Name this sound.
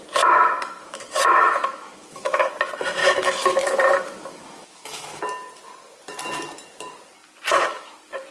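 knife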